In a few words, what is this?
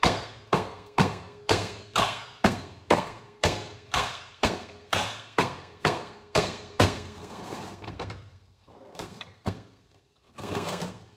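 hammer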